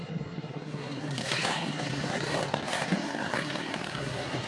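Several racing quad engines running and revving as the quads struggle for grip in deep mud, with a cluster of sharper noisy bursts about halfway through.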